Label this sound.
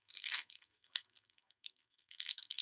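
wrapper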